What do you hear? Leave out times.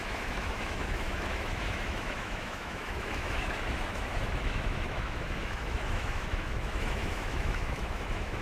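Steady wind buffeting the microphone over a constant wash of sea water, a low rumble with a hiss above it.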